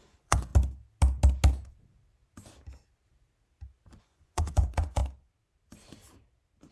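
Computer keyboard typing: sharp separate keystrokes in short irregular bursts of two to four, with brief pauses between them.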